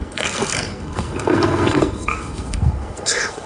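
Handling noise: a few short rustles and a low thud, with pauses between them.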